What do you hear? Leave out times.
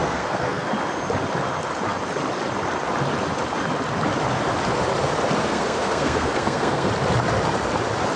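Fast-flowing river current rushing over the shallows: a steady, loud rush of water.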